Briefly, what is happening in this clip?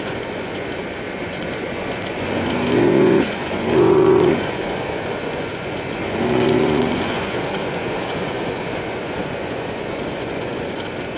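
Buell 1125R's V-twin engine under way, with steady wind rush over the on-board microphone.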